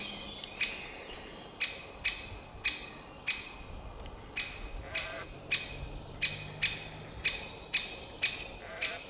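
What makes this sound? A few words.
woodpecker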